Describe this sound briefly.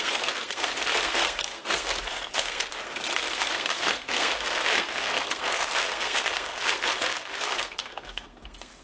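Crumpled white packing paper rustling and crinkling as it is pulled out of a cardboard box and pushed back in, dense and steady for most of the time.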